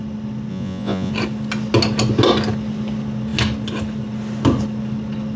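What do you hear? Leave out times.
Steel open-end spanners clinking against a CNC router spindle's collet nut and each other during a cutter change: scattered metallic clicks and short clusters of clinks.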